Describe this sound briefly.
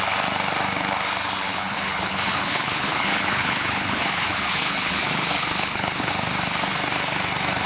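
Turbine helicopter running on the ground with its main and tail rotors turning: a steady rush of rotor and engine noise with a thin high whine held above it.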